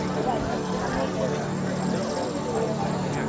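Outdoor background of faint, indistinct voices over a steady low drone.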